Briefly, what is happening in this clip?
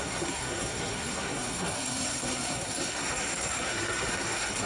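Keifuku Electric Railroad (Randen) tram pulling in, its running noise growing louder as it nears.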